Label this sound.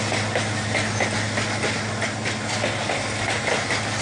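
freight train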